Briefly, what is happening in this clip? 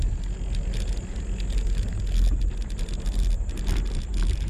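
Mountain bike rolling over a dirt trail, heard from a camera on the bike or rider: a steady low rumble of wind and tyre noise on the microphone, with scattered rattles and clicks from the bike.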